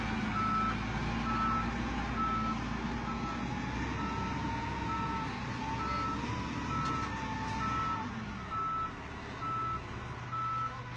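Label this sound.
heavy machinery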